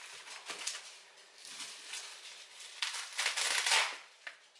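Irregular rustling and crackling handling noise, a run of short crackles with a longer, louder rustle about three seconds in.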